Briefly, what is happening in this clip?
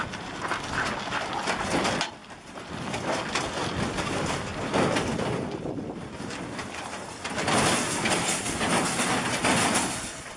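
Small metal utility trailer with a wire cage on it being pushed by hand over dirt and gravel: wheels rumbling and the trailer and cage rattling, with many sharp clicks and knocks.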